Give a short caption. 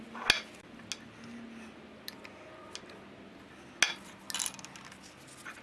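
Sharp, irregular metal-on-metal clinks and taps as a screwdriver works at the rusted screw holding a vise's steel jaw plate, with the loose metal parts knocking together.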